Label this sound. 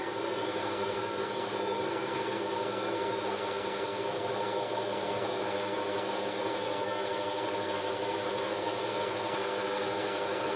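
drill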